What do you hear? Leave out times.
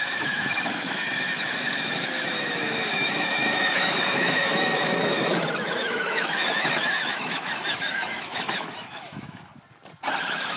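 Battery-powered John Deere Gator ride-on toy driving over dirt: its electric motor and gearbox give a steady, wavering high whine.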